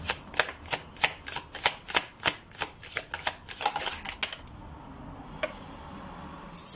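A deck of tarot cards being shuffled by hand, a regular slapping of cards about three times a second that stops a little under four and a half seconds in. Near the end, cards are slid and laid down on a wooden table with a brief soft hiss and a light tap.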